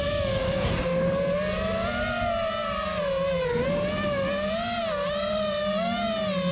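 FPV quadcopter's electric motors and propellers whining loudly, heard from the drone's own camera. The pitch wavers up and down with the throttle and dips briefly a few times.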